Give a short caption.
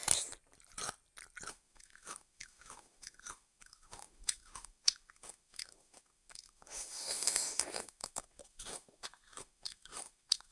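Crunchy chewing and biting of mini Korean melon (chamoe) close to the microphone: a dense run of small crunching clicks, with four louder, longer crunches spread through.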